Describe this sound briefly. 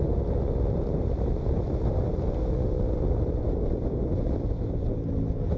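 KTM Duke motorcycle running with its exhaust baffle removed, the engine holding a fairly steady pitch under way, with wind rushing over the microphone.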